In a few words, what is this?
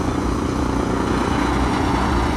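tractor thresher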